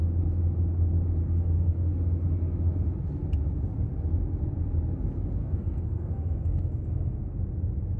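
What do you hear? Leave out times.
Car engine and road rumble heard from inside the cabin while driving.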